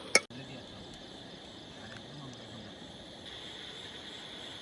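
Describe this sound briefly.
Night insects trilling steadily in the background.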